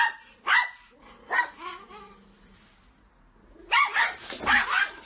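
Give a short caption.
A dog barking in short, sharp barks.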